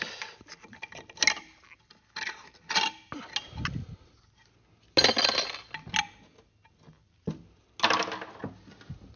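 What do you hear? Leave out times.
Steel transmission parts clinking and clanking as a clutch pack in the overdrive section of a 48RE automatic transmission is taken apart by hand. The sound is an irregular run of sharp metallic knocks with short ringing.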